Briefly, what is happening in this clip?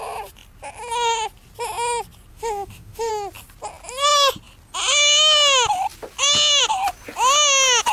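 Infant crying.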